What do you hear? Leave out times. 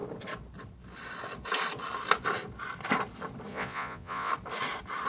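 Scissors cutting along a sheet of paper: a run of short, irregular crisp snips mixed with paper rustling.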